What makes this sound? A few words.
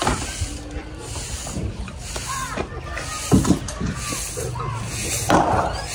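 axe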